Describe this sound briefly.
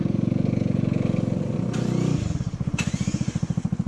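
Motor scooter engine running on the road with wind rush, the engine note changing as the scooter slows to pull into a parking bay.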